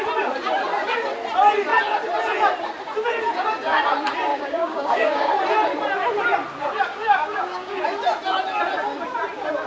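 A crowd of people talking at once, many overlapping voices with no single speaker standing out.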